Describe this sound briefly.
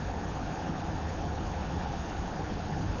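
Steady running of a paint spray booth's ventilation, with a higher hiss of compressed air from a spray gun on top.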